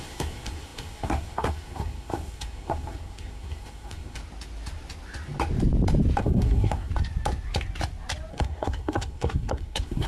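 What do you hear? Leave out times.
Long wooden pestle pounding tamarind flowers and palm jaggery in a granite stone mortar.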